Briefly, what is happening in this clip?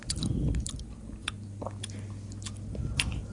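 Close-up chewing and mouth sounds of a person eating halim, a thick wheat porridge, from a metal spoon, with many small clicks and smacks throughout.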